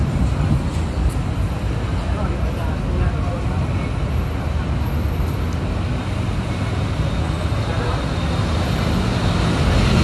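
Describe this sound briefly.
Steady city road traffic running alongside a sidewalk, with the voices of passersby in the mix.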